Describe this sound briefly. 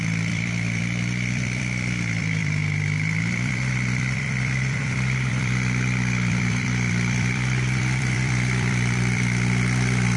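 Kubota tractor's diesel engine running steadily under load while driving a rotary tiller through muddy paddy soil.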